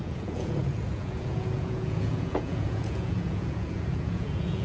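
Steady low rumble of wind on the microphone outdoors, with a single short sharp sound about two and a half seconds in.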